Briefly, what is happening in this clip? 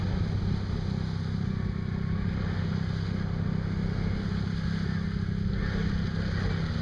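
Modded Can-Am Outlander ATV engine running steadily under load as it ploughs through pond water, with water churning around the machine.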